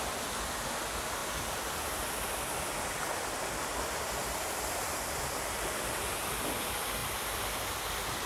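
Steady, even rushing hiss of outdoor evening ambience with no distinct events.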